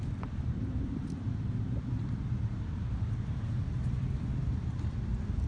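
A motor vehicle engine running steadily, a low even rumble with no change in pitch.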